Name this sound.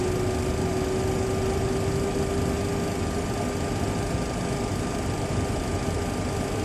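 jet engine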